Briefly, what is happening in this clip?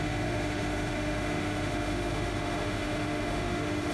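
Small aquarium pump humming steadily, with water bubbling in the fish bowl from its tube.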